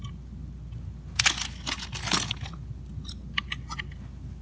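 Small metal Neutrik XLR connector parts clinking and rattling as they are handled and set down. There is a busy stretch about one and a half seconds in, with one sharp clink in it, then a few light clicks.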